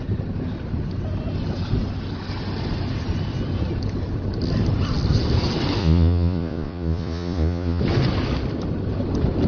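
Wind rumbling on the microphone over open water, with waves lapping against a boat; brief louder washes of sound about halfway through and near the end.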